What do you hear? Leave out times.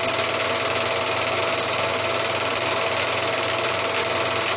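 Film projector running: a steady mechanical clatter with a constant whining tone.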